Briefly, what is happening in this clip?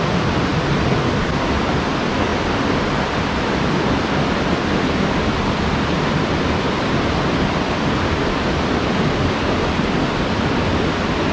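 Steady rushing of a river running over rocks in a gorge, an even wash of water noise with no breaks.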